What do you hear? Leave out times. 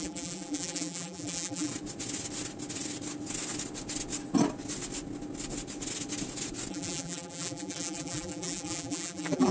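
Scrubbing a metal gas-stove pan support with a scrubbing pad: a steady rasping rub, broken by a few sharp clanks of the metal grate against the steel sink.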